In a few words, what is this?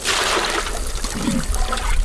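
water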